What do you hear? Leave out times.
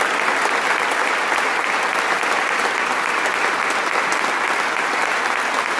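Sustained applause from a large audience.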